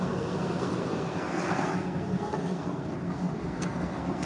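Small waves lapping on a calm sandy shore, with the steady low hum of a distant boat engine under them.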